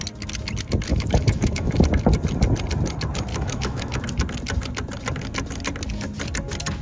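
Car jack being worked to lift the car until the rear wheel is off the ground: a rapid, even mechanical clicking.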